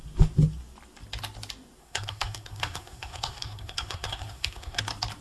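Typing on a computer keyboard: a quick, uneven run of faint keystrokes, entering a name into a form field.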